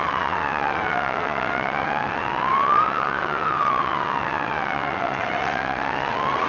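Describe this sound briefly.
Emergency vehicle siren wailing.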